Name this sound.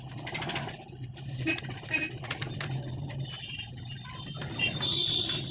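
traffic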